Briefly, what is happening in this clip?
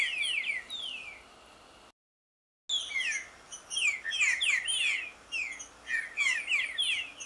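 Picharro singing.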